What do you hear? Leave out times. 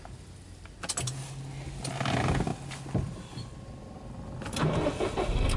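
Subaru Impreza WRX STI's turbocharged flat-four boxer engine started from inside the cabin: a few clicks and a short hum.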